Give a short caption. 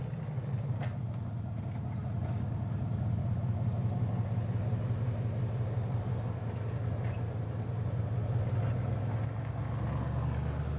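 Pontiac Firebird's engine running at low revs as the car creeps along.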